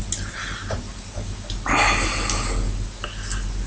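Hands handling a vape tank and a needle-tipped e-liquid bottle, with a few small clicks and a low handling rumble. Two breaths through the nose, the louder one about halfway through.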